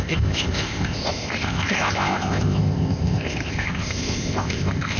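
Water trickling and sloshing as a large flathead catfish is lowered into the lake and held at the surface beside the boat, with a few small splashes in the first half second. A steady low hum runs underneath.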